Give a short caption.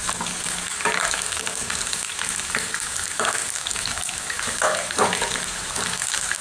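Potato chunks frying in hot oil in a wok-style pan: a steady crackling sizzle, with a steel ladle now and then scraping and knocking against the pan as the pieces are turned. The potatoes are being fried until golden.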